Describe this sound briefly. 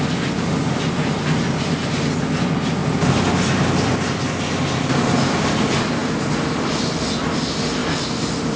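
Stationary rail grinding car's engines and equipment running with a steady mechanical hum.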